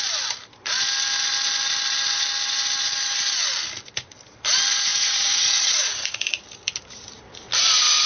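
Tack Life SDH13DC cordless electric screwdriver's motor running in several short bursts, each spinning up to a steady whine and winding down with a falling pitch as the trigger is released.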